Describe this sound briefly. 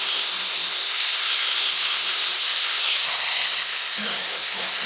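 Handheld power tool running steadily on metal parts during dismantling, a loud hissing grind.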